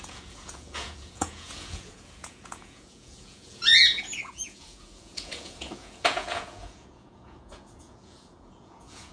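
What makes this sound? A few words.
parrot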